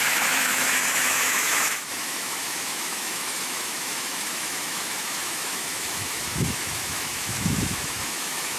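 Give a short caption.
Small waterfall, several thin streams of water falling over a low rock ledge into a pool: a steady rush of falling and splashing water.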